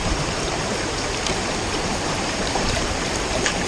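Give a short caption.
Creek water flowing over a shallow, fast stretch in a steady wash, with a few sharp knocks now and then.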